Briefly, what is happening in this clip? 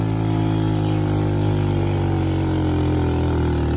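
Vehicle engine running steadily at low revs, its pitch sagging slowly.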